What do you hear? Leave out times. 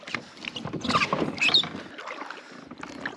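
Kayak on the water: irregular swishing and splashing of water around the hull, with a few sharp knocks along the way.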